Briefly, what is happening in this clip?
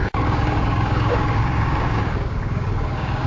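Honda CG125's single-cylinder four-stroke engine running steadily as the motorcycle rides along, heard from on the bike.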